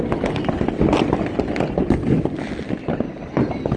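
Fireworks going off: a dense, irregular run of sharp bangs and pops from many shells at once.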